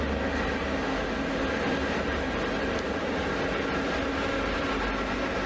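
PKP class ET21 electric freight locomotive drawing close and passing, hauling a freight train. It gives a loud, steady drone with several held tones over a heavy rumble.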